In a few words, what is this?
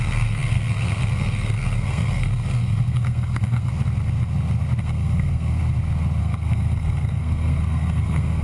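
airplane engine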